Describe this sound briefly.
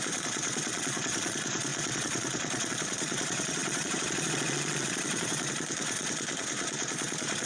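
Brother multi-needle embroidery machine stitching steadily, a fast, even run of needle strokes with the machine's clatter.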